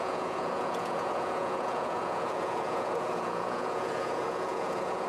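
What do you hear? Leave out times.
John Deere 6430 tractor's four-cylinder diesel running steadily under load, heard from inside the cab, while the power take-off drives the Shelbourne Reynolds muck spreader's beaters flinging muck.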